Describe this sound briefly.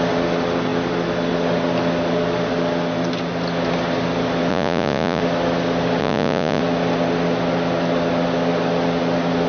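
Steady machine hum at one unchanging pitch, running loud and even throughout.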